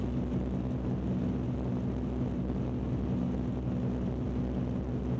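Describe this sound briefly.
Douglas DC-4's four Pratt & Whitney R-2000 radial engines and propellers at takeoff power, heard from inside the cabin through the takeoff roll and lift-off: a loud, steady drone.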